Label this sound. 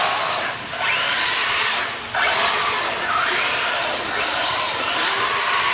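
RC car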